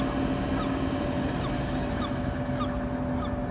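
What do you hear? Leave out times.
Street ambience: a steady machine hum with two held tones.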